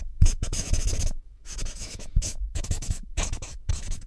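Felt-tip marker writing and drawing: a run of quick scratchy strokes, some short and some nearly a second long, with brief pauses between them.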